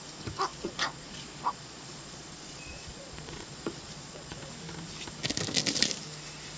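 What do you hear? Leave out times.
Elephants moving in grass: short rustles and snaps of grass.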